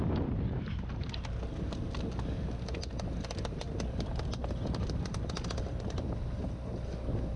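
Skipjack tuna flapping its tail against the boat deck, a fast clatter of taps that dies down near the end. Under it, the steady low hum of the boat's engine and wind on the microphone.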